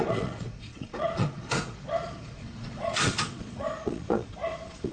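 About four sharp knocks and clicks of things handled on a wooden table, the loudest about three seconds in, with faint short squeaks between them.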